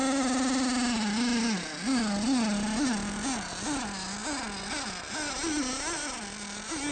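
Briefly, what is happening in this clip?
Small engine of a radio-controlled hydroplane boat buzzing.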